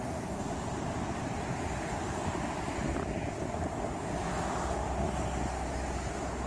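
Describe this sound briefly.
Steady road traffic noise from a line of cars passing on a two-lane highway, tyres and engines, with a low rumble that swells and fades as vehicles go by.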